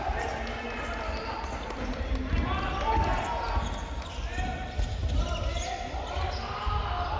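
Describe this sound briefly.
Basketball being dribbled on a hardwood gym court, its bounces ringing in a large hall, with players' voices calling out throughout.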